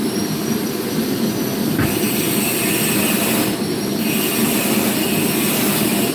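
Steady background hiss with faint, thin high-pitched whine tones, heard through an online call's audio. A single click comes about one and a half seconds in, and the hiss grows brighter from there until shortly before the end.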